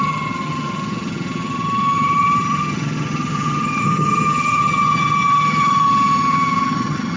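Electric ducted fan of an E-flite UMX Habu 180 DF ultra-micro RC jet whining in flight. It is a steady high whine that wavers slightly in pitch and swells loudest about four and a half seconds in.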